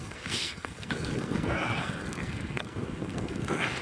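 Wind buffeting the microphone in a snowstorm, a gusty low rumble, with the scattered crunch of footsteps and rustle of clothing and packs as the walkers move.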